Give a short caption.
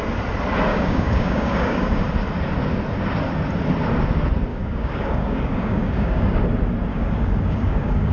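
Jet airliner taking off at a distance.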